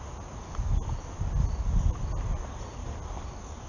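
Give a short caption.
Steady high-pitched insect chorus.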